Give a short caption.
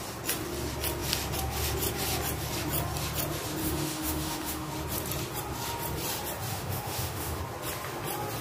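Scissors snipping through printed fabric along paper pattern pieces.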